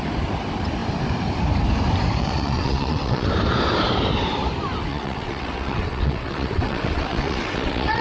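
Sea surf breaking and washing over rocks, swelling to its loudest around the middle, with wind buffeting the microphone. There are a couple of short low thumps near the end.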